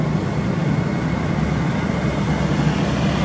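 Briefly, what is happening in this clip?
Motorbike traffic on a road.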